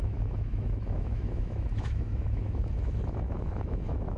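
Strong wind buffeting the microphone as a steady low rumble, over the wash of choppy harbour water, with a brief hissing gust about two seconds in.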